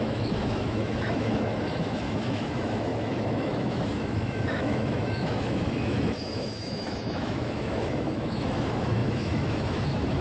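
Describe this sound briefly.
Intermodal freight train's cars passing close by: steel wheels running on the rails in a steady, unbroken noise, with a few brief high wheel squeals.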